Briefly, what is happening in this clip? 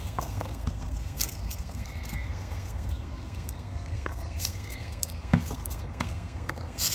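Garlic cloves being peeled by hand: the dry, papery skins rustle and crackle.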